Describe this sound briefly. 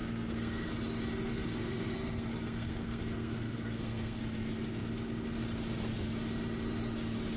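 Combine harvester running steadily while harvesting, a constant machine drone with a steady low hum that does not change in pitch or loudness.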